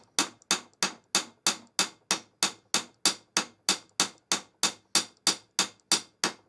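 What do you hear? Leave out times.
A small engineer's hammer peening over the protruding end of a 1/8-inch rivet into a countersink, with the work resting on a rivet snap.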